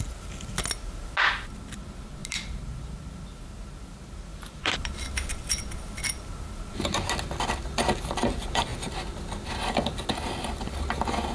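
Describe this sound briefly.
An old rusty steel mining lamp, made around 1945 by Frivo, handled and taken apart by hand.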